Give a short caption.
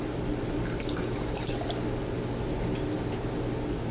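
Chicken broth poured in a series of short pours through a mesh strainer and funnel into a glass mason jar, splashing and trickling as the jar fills, with now and then a light clink.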